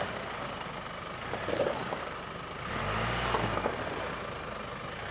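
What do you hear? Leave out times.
Jeep Wrangler Rubicon engine revving in repeated short surges, about eight in all, as it crawls over ice and rocks, with a steady crunching and rushing of tyres on ice and stones underneath.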